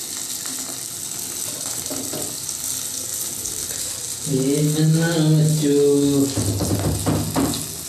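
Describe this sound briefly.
Pieces of dried fish sizzling steadily in hot oil in a small iron pan on a gas stove.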